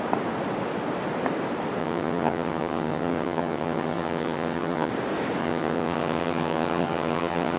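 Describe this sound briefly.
Rough sea surf breaking and rolling in on the beach, a steady rush of noise.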